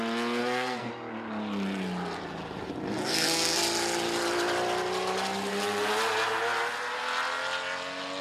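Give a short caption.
The 1985 Bathurst-winning Jaguar XJS race car's V12 running hard through the gears. Its pitch climbs in long rises and drops back at the shifts.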